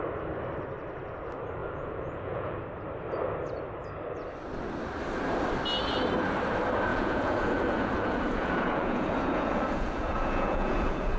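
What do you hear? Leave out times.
Jet engines of a Boeing 747-200 freighter running.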